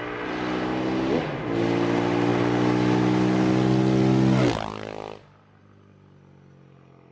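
KTM 701 Supermoto's single-cylinder engine, fitted with an aftermarket exhaust, accelerating hard at full throttle toward and past. Its pitch dips briefly about a second in as it changes up a gear, and the sound drops away suddenly as it passes, about four and a half seconds in.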